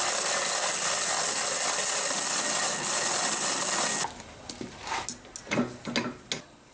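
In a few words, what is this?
drill press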